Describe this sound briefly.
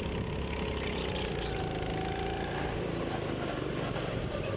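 Go-kart engine heard from the driver's seat, running at steady high revs.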